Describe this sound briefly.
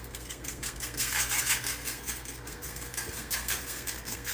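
Pepper mill grinding black pepper over a raw pork roast.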